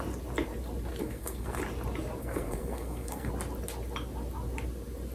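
Chopsticks stirring raw egg into rice in a glazed ceramic bowl: faint, irregular clicks and scrapes against the bowl.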